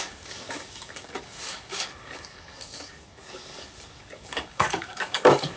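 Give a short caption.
Close-up eating sounds: crunching bites and chewing of fried chicken wings.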